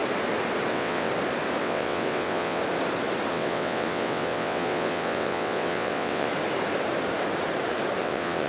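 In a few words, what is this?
waterfall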